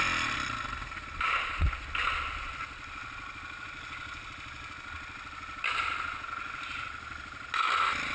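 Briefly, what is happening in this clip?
Off-road trail motorcycle engine heard from the rider's helmet camera, its pitch rising and falling with the throttle. Several sharp knocks and clatters come through as the bike jolts over rutted ground.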